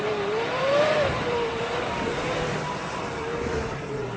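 Off-road 4x4's engine revving hard under load. The pitch climbs over the first second, then holds and slowly sags.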